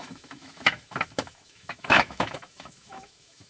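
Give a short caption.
Irregular knocks and clatter: a dozen or so sharp hits spread unevenly.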